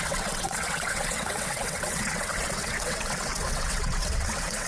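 Water running from a carved stone channel of an Inca fountain, a steady trickling splash. A brief low rumble about four seconds in.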